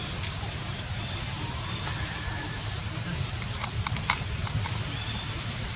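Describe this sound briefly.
Dry leaf litter crackling in scattered clicks as macaques move about on it.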